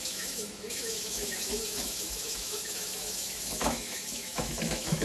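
Kitchen tap running water into the sink, with a few short knocks from about three and a half seconds in.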